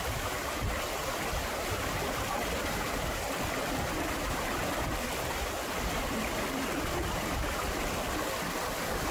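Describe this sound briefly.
Mountain stream flowing steadily, water spilling over rock into a clear pool.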